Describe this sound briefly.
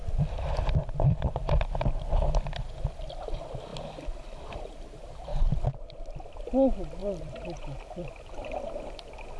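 Muffled water noise from an underwater camera moving through the sea: irregular low sloshing and gurgling surges with scattered clicks, over a steady hum.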